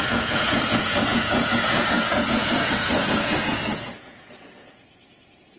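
LNER Class D49 three-cylinder 4-4-0 steam locomotive working a train, its rhythmic exhaust beats under a loud hiss of steam. The sound cuts off suddenly about three and a half seconds in, leaving only faint background with a few light clicks.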